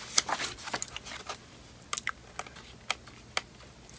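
Pages of a glossy album photo book being turned by hand: faint paper rustles and scattered light clicks of the stiff pages.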